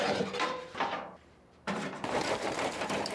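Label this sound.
charcoal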